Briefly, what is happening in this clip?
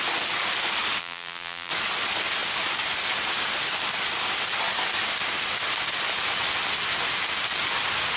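Steady rain falling: an even, unbroken hiss with a few sharper drop ticks here and there.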